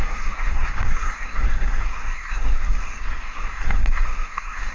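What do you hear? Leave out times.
Wind buffeting an action camera's microphone on a Rocky Mountain Altitude mountain bike riding a rough dirt singletrack, as a heavy rumble.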